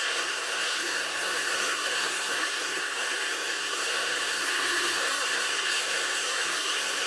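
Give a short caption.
Handheld gas torch burning with a steady hiss while its flame heats a copper pipe joint for soldering.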